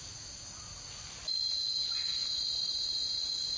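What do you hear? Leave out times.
Steady, shrill chorus of insects holding several high pitches without a break.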